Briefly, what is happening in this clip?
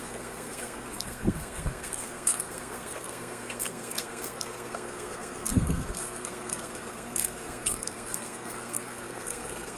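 Close-up chewing and mouth sounds of a person eating a root-crop burger patty: soft wet smacks and small clicks scattered through.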